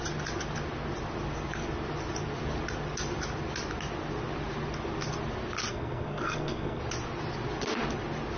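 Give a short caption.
Pieces of a plastic toy doctor set being handled: scattered light clicks and taps of hard plastic.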